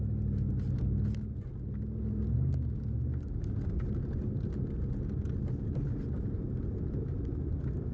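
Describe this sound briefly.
Motor vehicle engine running while driving.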